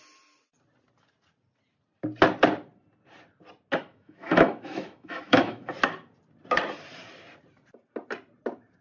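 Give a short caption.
Angle grinder with a sanding disc running steadily against a wooden frame, with a constant whine.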